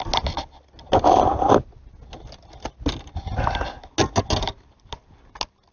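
Fishing gear being handled: scattered clicks and knocks with two longer scraping rustles, the noise stopping about a second before the end.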